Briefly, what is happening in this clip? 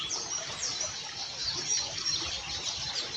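Many small birds chirping and calling in a dense, overlapping chorus.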